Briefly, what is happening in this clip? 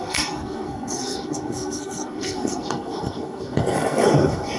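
Marker pen writing on a whiteboard.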